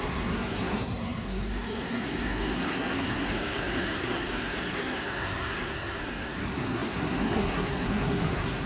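Rubber-tyred Paris Métro Line 1 train (MP 05 stock) moving through the station: a steady rumble of the carriages with its motors humming, and a short high squeal about half a second in.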